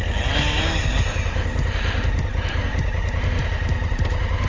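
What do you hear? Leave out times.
Big adventure motorcycle engine idling steadily while the bike stands still, a low, even rumble.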